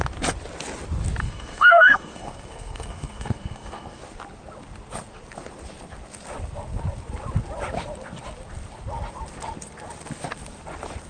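A beagle gives one short, loud bark about one and a half seconds in, against faint scattered rustles and ticks of the dogs moving over dry ground.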